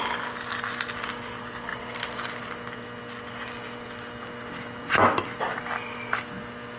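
Avocado slicer tool scraping faintly through soft avocado flesh along the skin, with a few small clicks and one sharp knock about four and a half seconds in.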